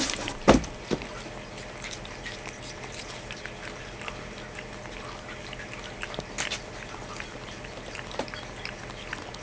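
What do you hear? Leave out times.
Domestic cat licking lickable paste treat from a squeezed tube: a run of small, wet tongue clicks and smacks at an uneven pace.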